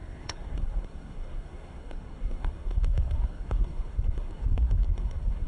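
Wind buffeting a wildlife trail camera's microphone: an uneven low rumble that grows stronger about halfway through, with scattered faint clicks and one sharper click shortly after the start.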